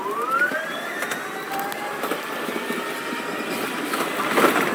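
Electric train pulling away, sped up fourfold: the traction motors' whine rises in pitch in several tones, then levels off into a steady whine. Near the end comes a louder rattle of wheels over points.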